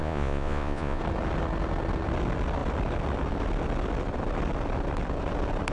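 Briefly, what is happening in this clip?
Motorcycle engine at full throttle around 150 km/h, almost buried under heavy wind rush on the camera. The engine note holds steady.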